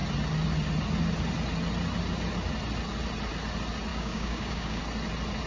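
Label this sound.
van engine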